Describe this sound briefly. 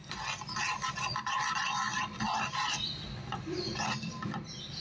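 A utensil stirring tamarind pulp as it simmers in oil in a pan, with irregular scrapes and light clinks against the pan.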